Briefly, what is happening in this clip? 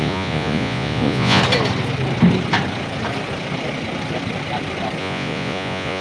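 Street noise of a heavy truck's engine running, with scattered voices in the background.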